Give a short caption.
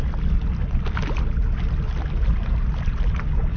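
Riverside ambience: a steady low rumble of wind and water, with scattered light ticks and splashes.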